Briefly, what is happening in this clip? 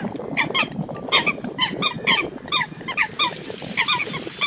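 Eurasian coots calling.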